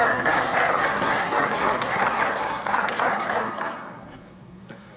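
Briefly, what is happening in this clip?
A congregation applauding.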